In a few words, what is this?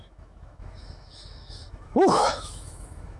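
man exhaling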